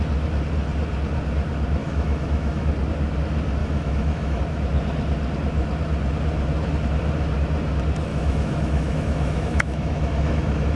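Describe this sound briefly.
Two Norfolk Southern diesel-electric freight locomotives running steadily as they roll slowly forward with a loaded freight train, their engines droning low.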